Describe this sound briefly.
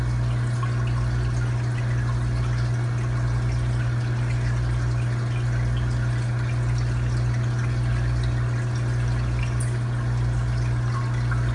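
Air-driven sponge filter in a small aquarium, bubbling and trickling steadily as air rises up its lift tube, over a steady low hum.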